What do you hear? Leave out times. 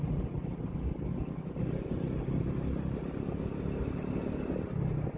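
Steady low rumble of a motor vehicle on the move, engine and road noise running throughout.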